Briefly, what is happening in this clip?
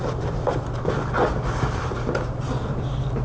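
Soft, scattered taps and rustles of small items being handled on a table and put into a box, over a low steady hum.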